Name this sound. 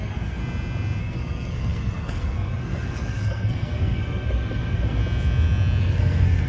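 machinery hum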